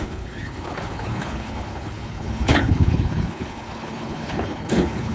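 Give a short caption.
McNeilus rear-loader garbage truck running its hydraulic packer: the engine holds a steady raised hum as the blade sweeps and compacts recyclables in the hopper, with rattles and knocks from the load.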